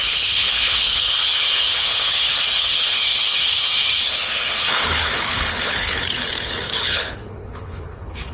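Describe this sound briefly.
Angle grinder with a cutoff wheel cutting through quarter-inch steel flat bar, a steady high-pitched grinding.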